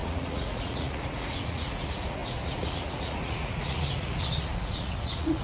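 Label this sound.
bird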